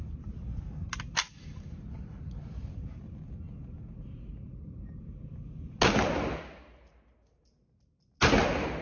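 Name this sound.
pistol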